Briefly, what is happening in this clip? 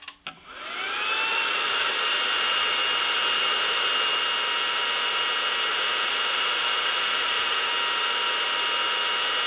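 xTool D1 Pro 20W laser engraver running a job.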